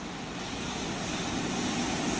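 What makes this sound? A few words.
freight train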